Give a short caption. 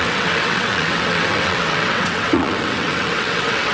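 Vacuum membrane press machinery running with a loud, steady drone and faint hum, with a few light clicks.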